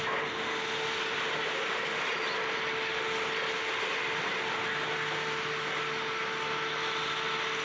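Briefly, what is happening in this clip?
High-reach demolition excavator running steadily while its hydraulic jaw tears at the building's concrete floors and corrugated metal cladding.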